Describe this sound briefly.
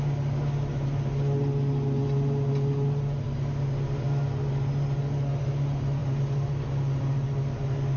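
John Deere 5830 self-propelled forage harvester running steadily under load while chopping standing corn for silage, heard from inside its cab as a constant low machine hum.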